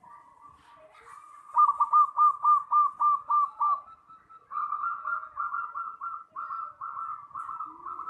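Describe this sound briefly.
Zebra dove cooing.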